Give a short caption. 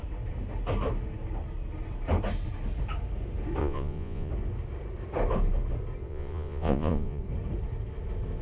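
Enoden electric train running on the line.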